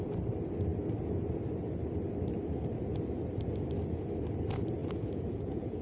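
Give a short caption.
Steady low rumble of a vehicle driving along a road, mostly road and tyre noise, with a few light clicks or knocks scattered through.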